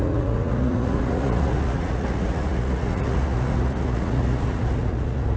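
Motorcycle engine accelerating, its pitch rising over the first two seconds, then running steadily under a heavy rush of wind noise on the microphone.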